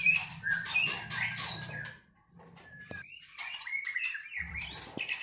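White-rumped shama singing a fast, varied run of whistles and chirps. It breaks off for about a second midway, then starts again.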